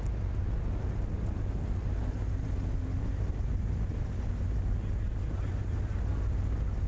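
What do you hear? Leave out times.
BMW E39 M5's V8 with Supersprint headers and X-pipe, high-flow race cats and Dinan mufflers, heard from a microphone in the trunk.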